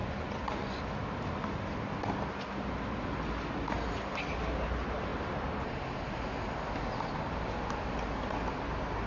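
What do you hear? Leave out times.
Tennis rally on a clay court.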